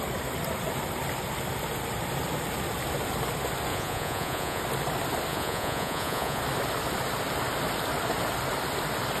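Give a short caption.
Shallow stream flowing over rocks and pebbles: a steady rush of water.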